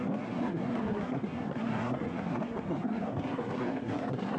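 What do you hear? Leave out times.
Old ski boat's engine running steadily underway, a constant hum over a dense rushing noise, with wind buffeting the microphone.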